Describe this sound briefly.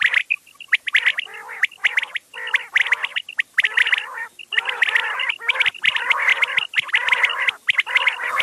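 Common quail calling, a dense run of rapid, repeated calls with only brief gaps.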